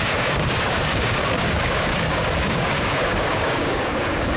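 Loud, steady roar of wind buffeting the microphone, a dense rumbling noise with no separate shots or blasts.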